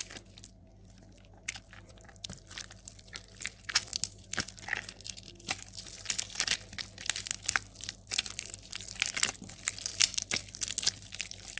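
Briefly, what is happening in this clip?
Soaked, softened bar soap squeezed and crumbled by hand into mushy pieces.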